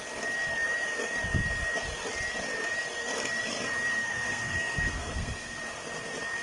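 Electric hand mixer running steadily with a thin high motor whine, its beaters churning batter in a stainless steel bowl, with a few dull knocks, the loudest about one and a half seconds in.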